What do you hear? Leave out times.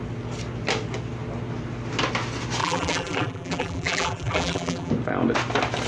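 Rummaging for and handling sheets of sandpaper: scattered paper rustles and light clicks and knocks, over a steady low hum.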